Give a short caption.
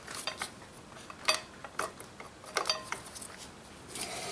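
Small metal clicks, scrapes and rattles as the rear brake pads of a Suzuki DR650 disc brake caliper are worked loose by hand; the pads are stuck and don't just drop out.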